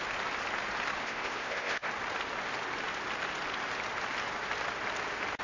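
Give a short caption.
A large concert-hall audience applauding steadily.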